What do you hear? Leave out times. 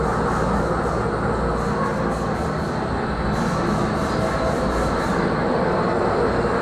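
Strong Scott 150 cu ft ribbon blender running empty, its 30 HP Baldor motor turning the mild-steel ribbon agitator in the trough. The running noise stays steady and even throughout.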